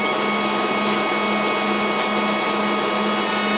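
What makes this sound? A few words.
jointer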